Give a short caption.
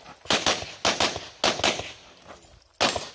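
Rapid pistol shots from a Carry Optics competition handgun, fired in quick pairs and strings with short breaks between strings as the shooter moves through a USPSA stage.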